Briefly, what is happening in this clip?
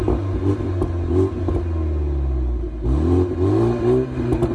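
BMW 330i G20's turbocharged four-cylinder engine revved again and again through its M-Sport exhaust, with sharp pops and crackles as each rev falls away.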